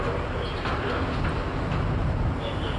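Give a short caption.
Steady low rumble of fire apparatus engines running on the fireground, with a few short high beeps and faint, indistinct voices over it.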